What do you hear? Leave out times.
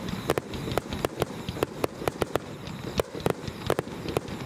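Starmine fireworks barrage.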